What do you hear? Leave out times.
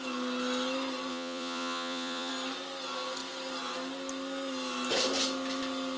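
Gut ship's grab-crane machinery running at double speed: a steady engine and winch hum whose pitch shifts slightly with the load, with a few sharp metallic knocks from the working grab.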